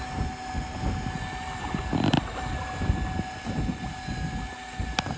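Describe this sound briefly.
Wind buffeting the microphone over a steady mechanical hum.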